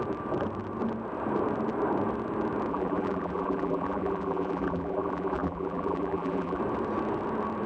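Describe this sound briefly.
Steady road noise of a car driving at highway speed, heard from inside the cabin: an even rush with a faint constant hum under it.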